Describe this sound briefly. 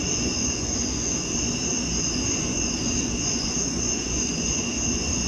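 Crickets chirping steadily in a dense night chorus, several high-pitched trills overlapping without a break, over a low steady rush of background noise.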